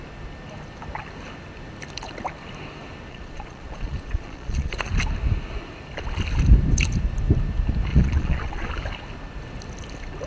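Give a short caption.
Kayak paddle strokes splashing and dripping water.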